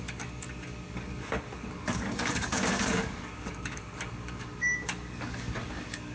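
Solid steel instrument lid being taken off and handled. There is a knock about one and a half seconds in, a loud metal scraping and rustling from about two and a half to nearly three and a half seconds in, then a few light clicks.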